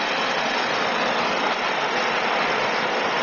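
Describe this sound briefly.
Handheld gas torch flame burning with a steady hiss, heating fluxed copper elbow joints for sweat-soldering.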